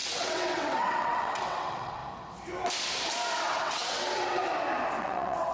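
Bamboo shinai cracking against kendo armour: one strike about a third of half a second in, then a quick run of strikes around the middle. Long, drawn-out kiai shouts from the fencers run over them.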